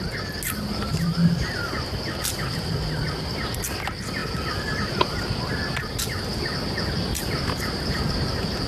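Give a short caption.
Forest insects droning steadily at a high pitch, with birds chirping.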